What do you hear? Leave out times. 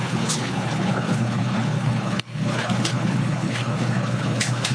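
Steady low mechanical hum, like a kitchen exhaust fan or running machinery, with scattered sharp clicks and knocks throughout.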